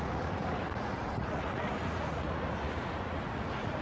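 Rainy city-street noise: a steady hiss of traffic on wet roads, with a couple of brief knocks around a second in.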